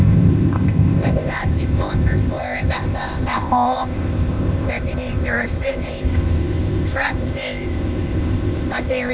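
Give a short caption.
A solo voice singing the national anthem, with held and gliding notes, over a steady low engine hum.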